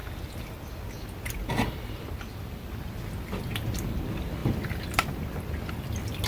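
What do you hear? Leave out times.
Sludge and water being scooped out of a garden pond: a few scattered knocks and faint wet sounds over a quiet background.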